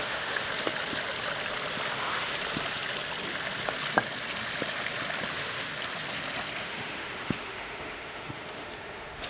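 Small stream running with a steady splashing hiss that slowly fades over the last few seconds, with a few scattered clicks and knocks over it.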